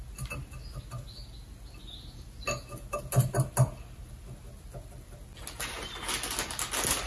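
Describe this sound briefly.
A chopstick working bonsai soil into a ceramic pot around a root ball.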